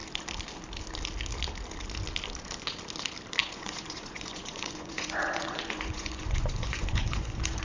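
Meltwater dripping and trickling from thawing snow: a dense, steady patter of small drips and crackles.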